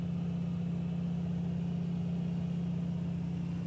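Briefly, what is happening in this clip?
De Havilland Beaver's nine-cylinder Pratt & Whitney R-985 radial engine and propeller in cruise flight, heard inside the cabin as a loud, steady drone with a strong low hum.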